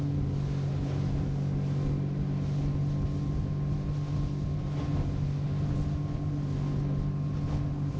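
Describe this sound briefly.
50 HP Suzuki outboard motor running at a steady cruising speed, pushing a small aluminium boat across choppy water, with rushing water and wind noise mixed in.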